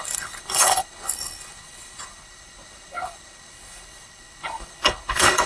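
A sliding paper trimmer cutting a thin sliver off a sheet of paper: a short knock, then a brief rasp of the blade running along the rail. Near the end there is paper rustling and a sharp click as the sheet is handled on the trimmer.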